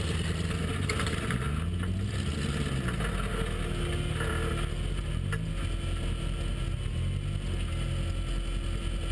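Off-road buggy's engine running and revving up and easing off several times while driving, with a few brief sharp knocks.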